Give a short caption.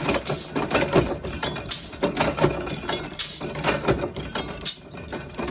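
Belt-driven flywheel power presses running and repeatedly clanking as they punch steel alligator-clip parts.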